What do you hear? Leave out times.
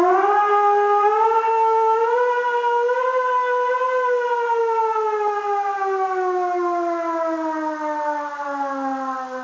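Russian civil defense siren making one long wail.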